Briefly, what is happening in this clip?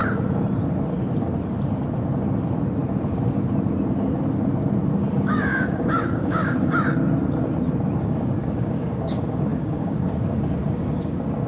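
A crow cawing in two series of three harsh caws.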